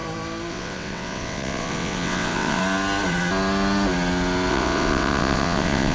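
Formula 1 car's 1.6-litre turbocharged V6 hybrid engine heard from the onboard camera, running hard. Its pitch climbs from about one and a half seconds in, then holds nearly steady, broken by brief steps at gear changes around the middle and again near the end.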